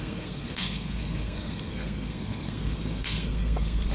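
Two short sharp snaps about two and a half seconds apart, over a low steady background hum.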